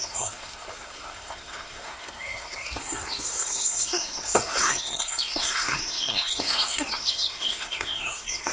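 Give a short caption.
Metal spoon scraping and clinking against the inside of a ceramic mug as a thick cake batter is stirred. Small birds chirp repeatedly in the background, in short bursts of high notes.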